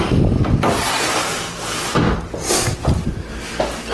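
Sliding glass doors of a reptile enclosure being pushed shut, scraping along their track: one long scrape in the first second, then a shorter, louder one about two seconds in.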